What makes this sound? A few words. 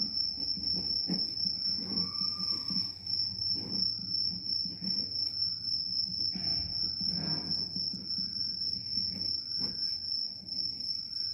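insect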